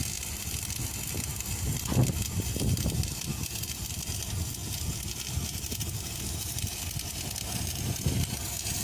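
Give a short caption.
Wire-feed welding arc (GMAW or FCAW) of a magnetic-track automatic pipeline welding carriage, crackling and hissing steadily as it runs a weld around the pipe joint, over an uneven low rumble.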